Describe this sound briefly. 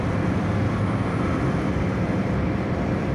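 Metal lathe running steadily while a tool bit takes a turning cut along a metal bar: an even machine hum with a steady tone through it.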